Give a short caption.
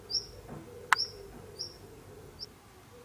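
Male black redstart calling.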